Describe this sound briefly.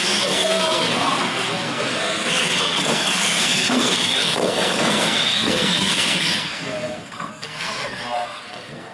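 Electric R/C monster trucks racing, their motors and gears whining, with voices in a large hall.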